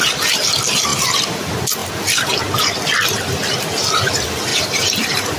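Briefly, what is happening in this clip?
Gravel being washed by hand through a gold prospecting classifier screen in a tub of muddy water: water sloshing and splashing, with scattered small clicks of stones knocking together.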